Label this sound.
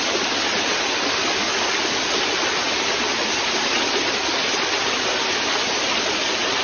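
noise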